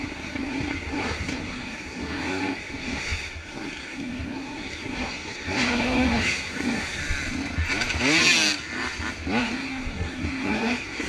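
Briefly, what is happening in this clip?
Motocross bike engine revving hard and easing off over and over.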